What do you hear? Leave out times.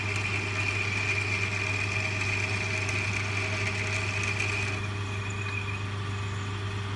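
Boxford Model A lathe running with a steady hum while a quarter-inch twist drill in the tailstock bores into hard stainless steel.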